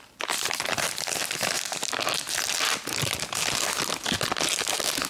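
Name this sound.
food wrapper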